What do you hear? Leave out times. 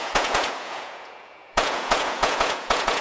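Pistol fire in four quick strings of about six shots each.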